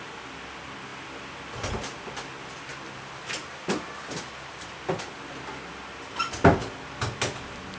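Scattered knocks and clicks of a person moving about a small room: a wooden door or cupboard being handled, with one heavier thud about two-thirds of the way through.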